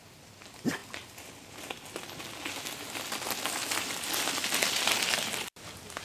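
Bicycle tyres crunching over a gravel track, growing louder as the bike approaches and passes close by, with one short sharp sound about half a second in.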